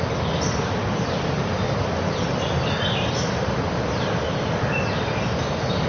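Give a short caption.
Outdoor ambience: a steady high-pitched insect drone, with scattered short chirps and a low steady background rumble.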